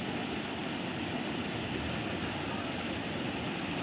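Fast floodwater rushing steadily across a submerged road, a continuous even rush of water.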